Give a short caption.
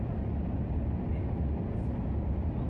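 Thalys high-speed train running at speed, heard from inside the carriage: a loud, steady low rumble.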